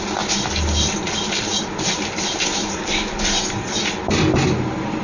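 A spatula stirring dry whole spices and lentils in a kadhai for dry-roasting: light, repeated scraping and rattling of the grains against the pan, with one louder knock about four seconds in.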